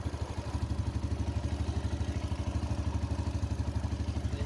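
Yamaha Jupiter Z1's single-cylinder four-stroke engine idling steadily, heard close to its right-side crankcase cover, with even firing pulses at about ten a second. Under it is a rubbing sound from the right side of the engine, like parts scraping, which the owner brought in as a rough noise; the mechanic has found the kick starter broken.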